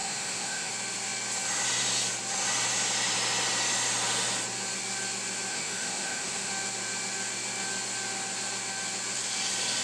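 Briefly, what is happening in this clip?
Belt grinder running, its abrasive belt grinding the steel blank of a chef's knife to shape.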